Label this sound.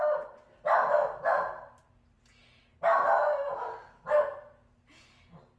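dog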